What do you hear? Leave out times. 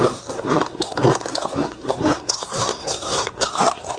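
Packed shaved ice being bitten and chewed close to a clip-on microphone.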